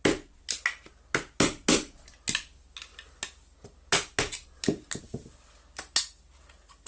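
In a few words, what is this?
hammer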